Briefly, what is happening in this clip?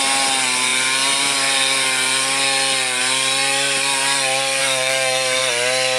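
Two-stroke petrol chainsaw cutting through a dead coconut palm trunk.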